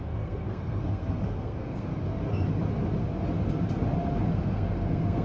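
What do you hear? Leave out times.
Running noise of a Yokohama Municipal Subway 3000S train with Mitsubishi IGBT-VVVF traction equipment, heard from inside the car: a loud, steady rumble of wheels, track and motors with a faint inverter whine.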